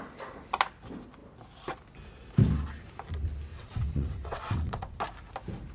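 Hand-stitching a leather scabbard: scattered small clicks and rustles of thread, needle and leather being handled, with a sharp click about half a second in and a few dull thumps around the middle.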